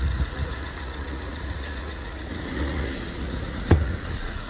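Small hatchback's engine running slowly with a steady low hum as the car is manoeuvred into a parking space. A single sharp knock comes about four seconds in and is the loudest sound.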